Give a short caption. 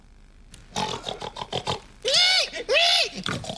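A man imitating a pig with his voice.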